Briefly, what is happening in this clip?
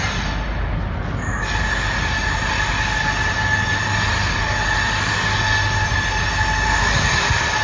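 InterCity 125 (HST) diesel train rolling slowly into the station over a low rumble. Its wheels squeal in a steady high-pitched squeal as it rounds the curved platform track.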